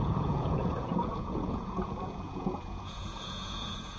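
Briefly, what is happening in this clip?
Scuba diver breathing through a regulator underwater.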